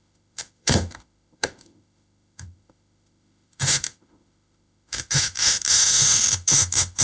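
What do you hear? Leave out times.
Glass cutter's wheel scoring a sheet of glass along a metal ruler.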